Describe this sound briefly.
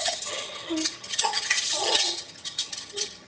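Hard plastic baby toys clattering and rattling against each other as they are handled, in quick irregular clicks, with a baby's voice heard briefly a few times.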